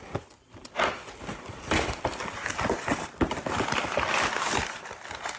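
A knife cutting through a cardboard shipping box: four sharp cracks about a second apart as the blade punches and the cardboard gives, with scraping and rustling between them.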